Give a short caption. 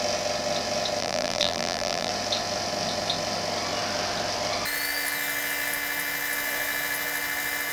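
Electric vacuum pump running steadily while hydrogen gas is drawn through the lines.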